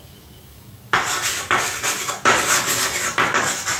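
Chalk writing on a chalkboard. After about a second of quiet comes a run of several chalk strokes as a word is written.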